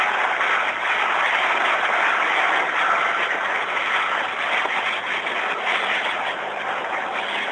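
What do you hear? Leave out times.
Steady rushing noise of a Tamar-class lifeboat under way at speed: its wake and spray churning along the hull.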